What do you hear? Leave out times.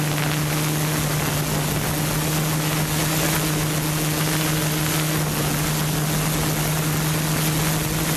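A steady low hum holding one pitch, over an even hiss.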